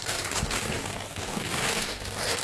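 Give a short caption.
Clear plastic packaging bag crinkling and rustling against a cardboard box as a new turbocharger is unwrapped by hand.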